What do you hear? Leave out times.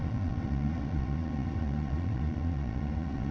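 Boeing 737-800's CFM56-7B turbofan engines at climb power, heard inside the cabin beside the wing: a steady roar with several steady tones layered over it, the fan's buzz-saw tone.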